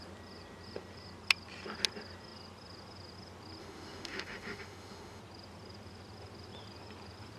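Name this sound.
cricket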